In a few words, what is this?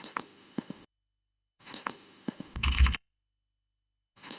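mouse clicks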